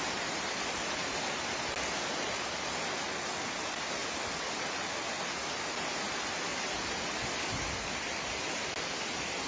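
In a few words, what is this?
floodwater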